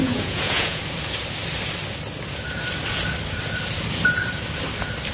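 Cows eating fresh green grass at a feeding trough: the grass rustles, with two short breathy hisses a couple of seconds apart.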